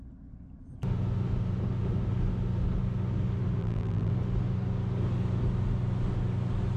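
Honda four-stroke outboard motor running at speed, with wind and rushing water over it; steady and loud. It starts abruptly about a second in, after a quieter low rumble.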